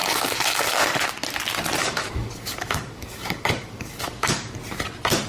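Foil booster-pack wrapper crinkling for about a second and a half, then Pokémon trading cards flicked off the stack one at a time, a short sharp slide about twice a second.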